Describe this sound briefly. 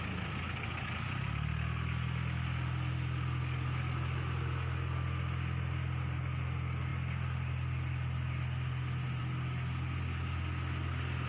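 A pickup truck's engine idling with a steady low hum.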